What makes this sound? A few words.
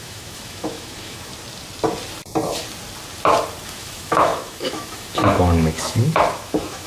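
spatula stirring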